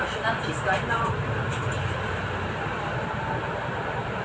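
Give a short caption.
Interior running noise of a Solaris Urbino 8.9 city bus on the move.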